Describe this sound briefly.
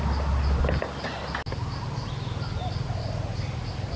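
Outdoor forest ambience.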